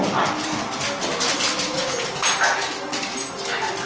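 A Yorkshire terrier's claws tapping on a hardwood floor as he moves about, a quick run of light clicks with a few sharper knocks.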